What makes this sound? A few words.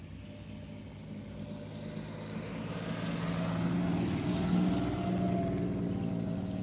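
truck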